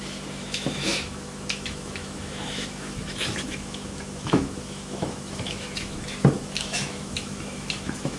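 A person eating with his fingers: wet chewing and lip-smacking with scattered small clicks, two sharper smacks standing out about halfway and two-thirds of the way in, over a steady low hum.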